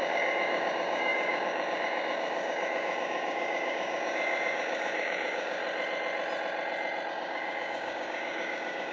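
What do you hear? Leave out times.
Globe Liner RC tractor-trailer's sound module playing a diesel truck engine note, running steadily.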